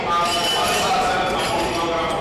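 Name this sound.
weight plates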